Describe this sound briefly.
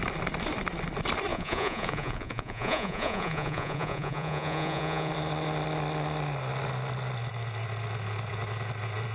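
Small two-stroke nitro engine of a 1/8-scale off-road RC buggy, heard from on board.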